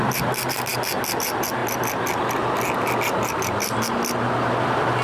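An insect chirping in a fast, even train of high-pitched pulses, about five a second, that stops about three and a half seconds in, over a faint low steady hum.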